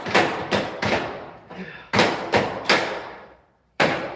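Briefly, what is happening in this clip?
Hammer blows on a hollow steel door frame, setting a frame clip.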